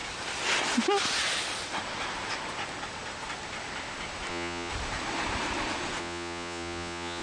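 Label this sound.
sigh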